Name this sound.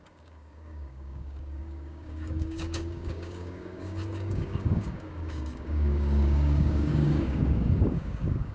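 engine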